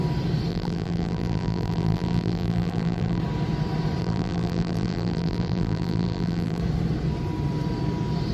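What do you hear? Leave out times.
Steady low mechanical rumble.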